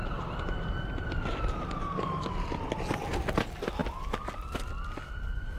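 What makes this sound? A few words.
siren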